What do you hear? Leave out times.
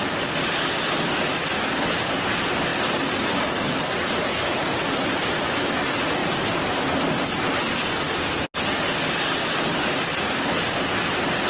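Heavy rain pouring steadily on grass and trees, an even, dense hiss.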